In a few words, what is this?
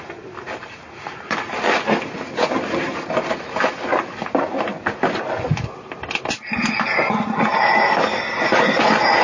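footsteps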